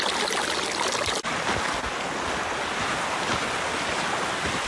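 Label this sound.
river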